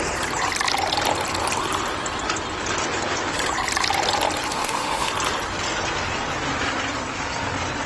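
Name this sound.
pouring water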